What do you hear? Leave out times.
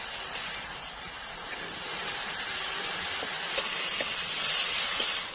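Spiced masala sizzling loudly and steadily in a hot iron kadhai.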